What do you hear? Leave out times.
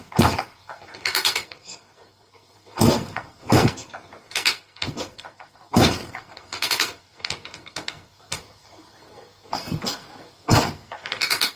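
A freshly rebuilt 1986 KTM 250 MX two-stroke engine being kick-started: about twenty kickstarter strokes come at uneven intervals with pauses between them, each a short mechanical clunk as the engine turns over without catching.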